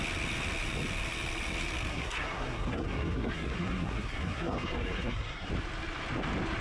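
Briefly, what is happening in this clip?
Wind buffeting the microphone of a moving bicycle, with tyre rumble over cracked asphalt.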